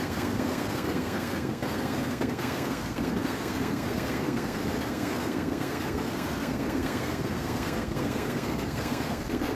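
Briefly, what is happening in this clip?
A 260-shot salute firework cake with crackle rain firing rapidly.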